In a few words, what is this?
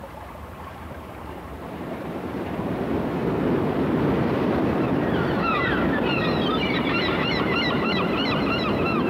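surf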